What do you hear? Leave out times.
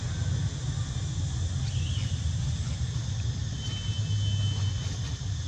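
Steady outdoor background noise with a low hum and hiss.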